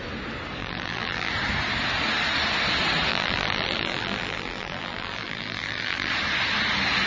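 City buses and cars passing on a wet road, their tyres hissing through the water. The hiss swells twice, about three seconds in and again near the end, as vehicles go by close.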